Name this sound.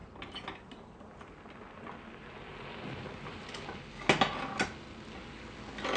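metal clanking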